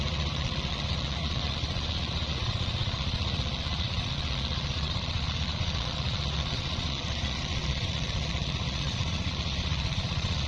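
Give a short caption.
Engine of a homemade circular sawmill rig running steadily while the saw is not cutting.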